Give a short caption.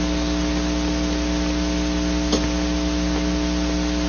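Steady electrical mains hum with a buzzy, tonal drone, running unchanged. A few faint short clicks and knocks break through it now and then.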